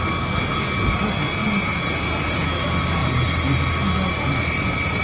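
Fire appliance engine and pump running steadily at a fireground, a low drone under a constant high whine.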